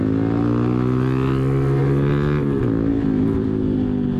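Motorcycle engine running steadily while riding in traffic. Its pitch drops briefly and climbs back twice, once at the start and once a little past halfway.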